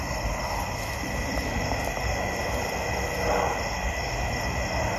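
Night insect chorus of crickets trilling steadily, with faint rustling of dry grass being handled, swelling briefly about three and a half seconds in.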